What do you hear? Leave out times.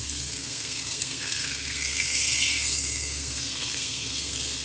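A Wagyu New York strip steak sizzling in hot fat in a frying pan alongside garlic cloves, with a steady hiss.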